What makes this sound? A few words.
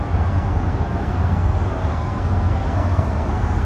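horn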